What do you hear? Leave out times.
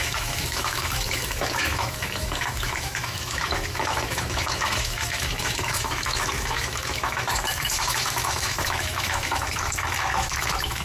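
Batter-coated chicken and loose crumbs deep-frying in hot oil in a wok: a steady crackling sizzle with scattered sharper pops and clicks.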